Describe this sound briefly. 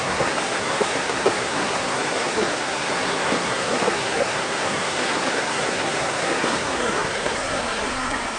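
Small waterfall pouring onto rocks and into its plunge pool: a steady, even rush of falling and splashing water.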